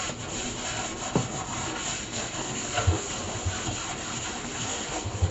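Rubber-gloved hand scrubbing a stainless steel sink basin with a cloth: a steady rubbing scrub, with a few light knocks.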